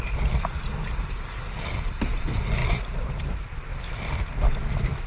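Kayak on a river: paddle and water sounds with a few light knocks, over a steady low rumble of wind on the microphone.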